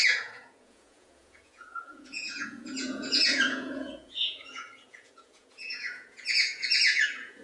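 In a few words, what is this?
cockatiel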